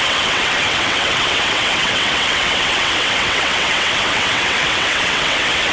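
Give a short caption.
Caterpillar C-12 inline-six diesel engine running steadily and very loud; the recording is overloaded into a dense, distorted noise with no engine beat to pick out.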